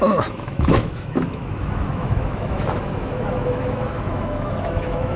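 Metal handle and latch of an old wooden balcony door clicking and knocking as the door is opened, followed by the steady hum of distant city traffic once outside.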